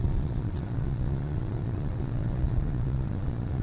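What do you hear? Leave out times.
An engine running steadily: a low, even hum with a steady noise over it.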